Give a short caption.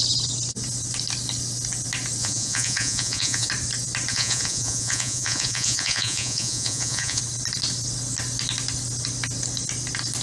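Mustard and fenugreek seeds heating in hot coconut oil in a frying pan: the oil sizzles steadily with a high hiss.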